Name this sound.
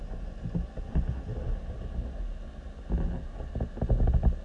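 water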